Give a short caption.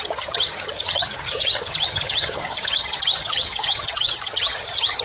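Bar-winged prinia (ciblek) singing persistently: fast, high, chattering repeated notes, broken by longer runs of very rapid identical notes.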